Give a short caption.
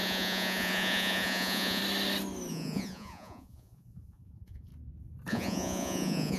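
Electric pressure washer running with a foam cannon: the pump motor hums steadily under the loud hiss of foam spraying onto the car.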